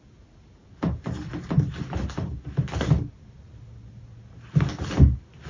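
A cat rummaging in an open plastic storage drawer, with irregular thunks and rustling of plastic and cloth in two bursts: one starting about half a second in and lasting about two seconds, another near the end.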